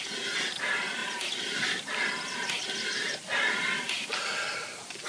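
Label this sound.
breathing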